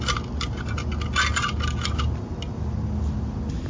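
Light metallic clinks and rattles of handled metal hardware, a quick irregular run in the first two seconds, then a low steady background hum.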